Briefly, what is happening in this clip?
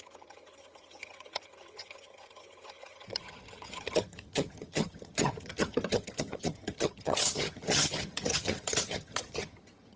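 Slime being pressed, squeezed and kneaded by hand, giving dense runs of crackles and wet pops as trapped air bursts.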